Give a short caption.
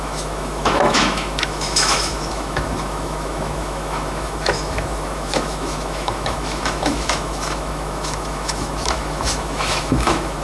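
Pieces of pine board and blue plastic one-hand bar clamps being handled and tightened on a wooden workbench: scattered knocks and clicks.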